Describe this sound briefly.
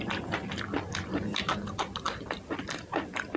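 Close-miked eating of dahi puri: crisp puri shells filled with yogurt being bitten and chewed, with many sharp crunches and crackles.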